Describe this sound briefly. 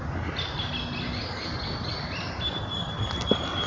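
Woodland ambience at dusk.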